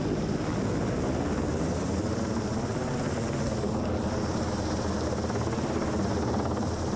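UH-60 Black Hawk helicopter, a twin-turboshaft utility helicopter, hovering close overhead: loud, steady rotor and engine noise with a fast, even beat of the blades.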